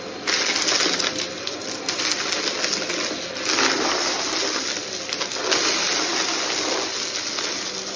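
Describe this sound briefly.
Upright vacuum cleaner running steadily on carpet, with irregular rattling and crackling as small debris is sucked up through the cleaner head.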